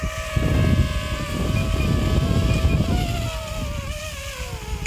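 DJI FPV drone's propellers whining close by as it comes down to be caught by hand, with heavy rumbling prop wash on the microphone through most of it. The whine sinks in pitch near the end.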